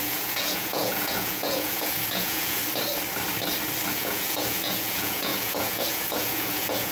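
Chopped vegetables sizzling in hot oil in a wok as they are stir-fried. A metal slotted spatula scrapes and knocks against the pan a few times a second.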